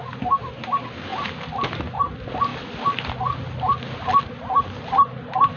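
A bird call repeated steadily about twice a second, each a short hooked note, over rustling of brush and a few light clicks as someone pushes through undergrowth.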